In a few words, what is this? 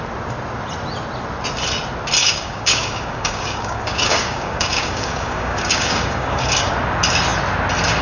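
hand tool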